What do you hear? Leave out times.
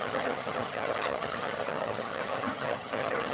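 Bosch Serie 6 WAQ283S1GB front-loading washing machine turning its drum, with the laundry tumbling in a dense run of soft knocks and swishes over a steady motor hum.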